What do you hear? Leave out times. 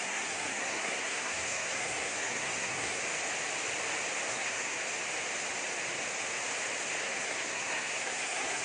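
Torrential rain pouring steadily onto a flooded street and roofs, a constant even rush of water.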